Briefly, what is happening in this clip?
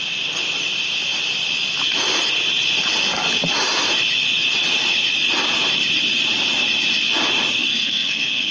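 Steady high-pitched chorus of night insects.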